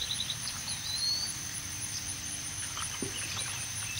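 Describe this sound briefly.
Outdoor ambience of small birds chirping and singing in short repeated phrases, over a low steady hum and a thin steady high tone.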